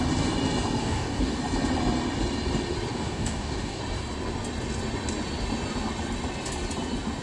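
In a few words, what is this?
train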